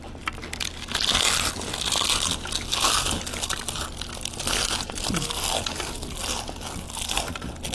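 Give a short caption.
Several people eating giant panipuri (fuchka).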